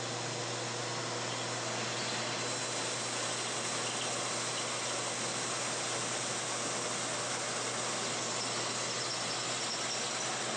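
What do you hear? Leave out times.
Drill press running with a countersink cutting into steel angle iron, while a shop vacuum with a brush nozzle runs steadily beside the cutter, sucking up the metal chips.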